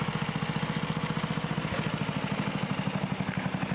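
Go-kart's 400cc Briggs & Stratton engine idling with a steady, even pulsing beat, still cold and warming up. It is running on a spark plug the owner calls terrible.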